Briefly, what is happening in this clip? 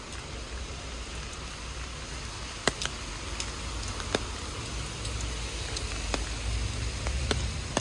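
Road traffic on a wet city street.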